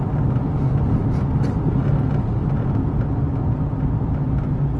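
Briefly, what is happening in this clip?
Car engine and tyre noise heard from inside the cabin while driving at a steady speed.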